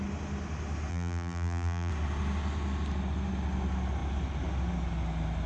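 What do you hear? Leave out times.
John Deere 4440 tractor's turbocharged six-cylinder diesel running as the tractor drives off and comes back.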